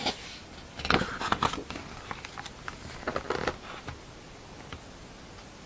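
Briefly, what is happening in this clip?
Pages of a photobook being handled and turned by hand: faint paper rustles and slides in a few short bursts.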